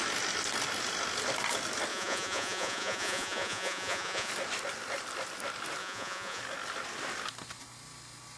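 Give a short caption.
Model train running along the layout track.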